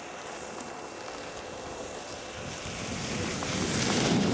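Wind buffeting a camcorder microphone, a rushing rumble that grows steadily louder through the second half.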